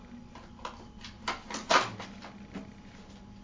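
Irregular light clicks and knocks of small hard objects being handled, about seven in all, the loudest a little past halfway through.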